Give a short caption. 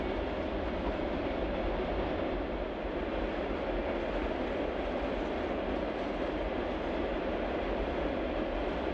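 A string of steel iron ore hopper cars rolling past, a steady rumble and rattle of wheels on rail that never lets up.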